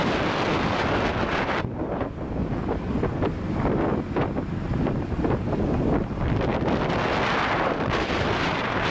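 Heavy wind rushing over the microphone of a camera on a moving motorcycle, mixed with road and engine noise. From about one and a half seconds in, the high hiss eases for a few seconds, leaving uneven low buffeting, then it builds back up toward the end.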